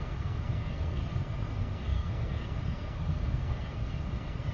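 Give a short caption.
Outdoor field recording of many birds chirping and singing.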